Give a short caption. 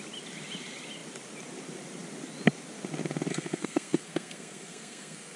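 Occasional knocks and rattles from handling fishing tackle in a small boat.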